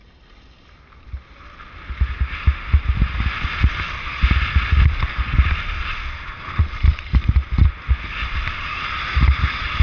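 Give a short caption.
Skis sliding and scraping over packed snow during a downhill run, with low thumps of wind buffeting the camera microphone.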